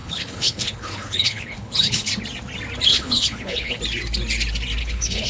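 Many birds chirping and squawking at once, quick overlapping high calls with no pause, with a low rumble joining in about three and a half seconds in.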